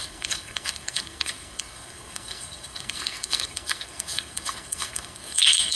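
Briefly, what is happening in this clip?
Hands handling small plastic lip balm tubes and a plastic container close to the microphone: scattered clicks and taps.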